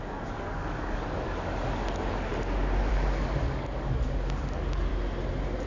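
Street traffic noise: car traffic passing along a town street, a low rumble that swells to its loudest about two and a half seconds in, with scattered faint clicks.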